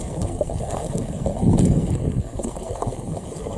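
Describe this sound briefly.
Wind buffeting the microphone.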